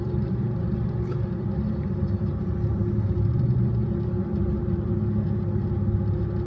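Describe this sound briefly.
A truck engine running steadily at a low, even drone.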